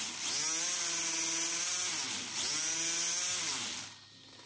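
Brushless RC motor spinning a LEGO Technic wheel through its axle with no load, revved in throttle bursts: a whine that climbs in pitch as the wheel spins up, holds, then falls away, twice over, with a loud hiss throughout. It dies away about four seconds in.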